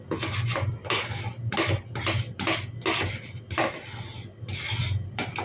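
A spoon scraping the inside of a plastic crème fraîche tub in a quick series of short strokes, some two or three a second, getting out the last of the cream.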